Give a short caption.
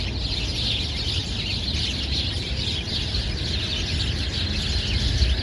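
A large flock of small birds chattering and chirping all at once in a dense, unbroken chorus, over a low rumble.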